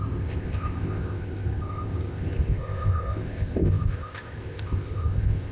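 A vehicle's reversing alarm beeping steadily about once a second over a low engine rumble, with one loud thump about three and a half seconds in.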